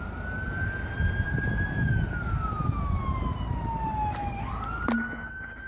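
Ambulance siren wailing slowly: it rises, holds, slides down over several seconds, then rises again near the end, over the rumble of street traffic.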